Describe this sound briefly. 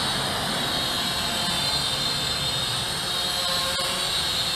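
Attop W10 toy quadcopter's gear-driven brushed motors and propellers whining steadily in flight, a high-pitched buzz.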